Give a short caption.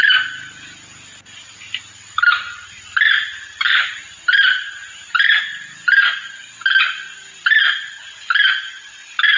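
Recorded long-tailed macaque calls played as a hunting lure to draw other monkeys in.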